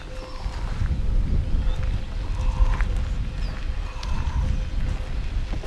Cerezales del Condado, León, España - Taller MT bueyes